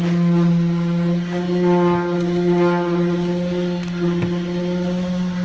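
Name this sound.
machinery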